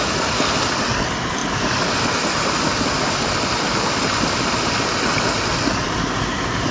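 Steady rushing, splashing water noise from a lake aerator churning the surface, described as noisy.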